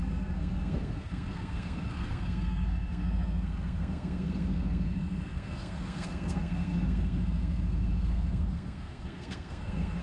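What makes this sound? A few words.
boat engine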